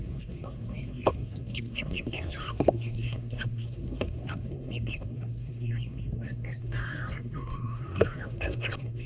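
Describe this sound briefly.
Hens clucking and giving short calls while feeding, with frequent sharp clicks of beaks pecking against a stainless steel bowl.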